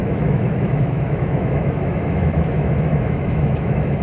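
Car driving at road speed, heard inside the cabin: steady engine and tyre noise, mostly low-pitched.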